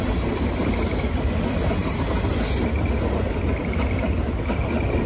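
415 series electric train running along the track in the distance, a steady rumble of wheels on rails with a faint high squeal from the wheels.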